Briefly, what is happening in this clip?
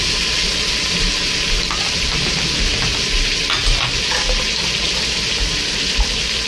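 Sliced onions and meat sizzling in oil in an Instant Pot's stainless steel inner pot, stirred now and then with a wooden spoon.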